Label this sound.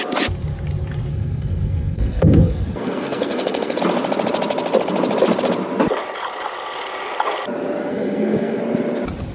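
wood rubbing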